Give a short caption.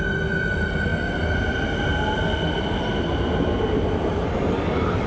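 Siemens Nexas electric multiple unit pulling away and accelerating, its traction equipment whining in steady high tones with a rising glide, over wheel and rail noise. The sound peaks as the rear car passes.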